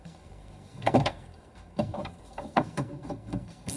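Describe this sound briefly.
Clicks and knocks from hand work on a car's front door.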